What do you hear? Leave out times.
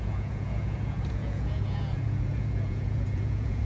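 Low, steady rumble of road traffic and vehicles beside a roadway, with indistinct voices in the background.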